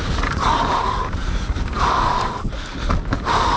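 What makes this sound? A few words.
breathing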